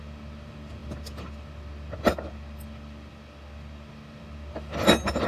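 Metal hand tools clinking on a workbench: one sharp clink about two seconds in, then a short clatter of clanks near the end as a large adjustable wrench is picked up. A steady low hum runs underneath.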